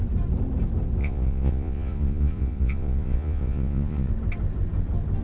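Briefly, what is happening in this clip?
Fishing boat's engine running steadily.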